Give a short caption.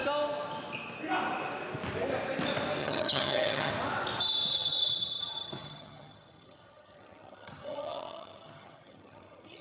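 Indoor basketball game: players' voices and calls echoing in a large gym hall, with the ball bouncing on the hardwood court.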